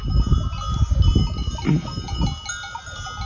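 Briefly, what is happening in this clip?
A person whistling to call dogs.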